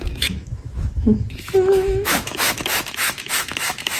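Folex spot remover squirted from a trigger-spray bottle onto bed sheets: a run of quick hissing spray pumps a few tenths of a second apart, coming faster in the second half. A short hum-like voiced sound falls near the middle.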